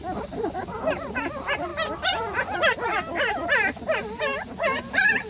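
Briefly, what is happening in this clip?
A litter of young puppies crying together.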